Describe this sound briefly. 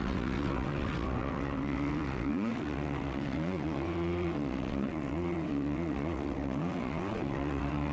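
Kawasaki dirt bike engine revving hard up and down without a break as the rider accelerates out of turns and backs off into them, heard from on the bike over a rush of wind.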